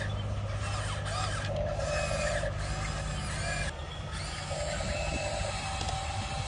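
Electric motors and gearboxes of toy RC excavators whining as the booms and buckets move, in short stretches that start and stop. A low hum under them drops out about halfway through.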